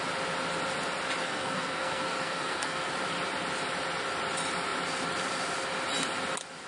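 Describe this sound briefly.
EMD SD70ACe diesel-electric locomotives running as they roll past, a steady engine hum with two held tones.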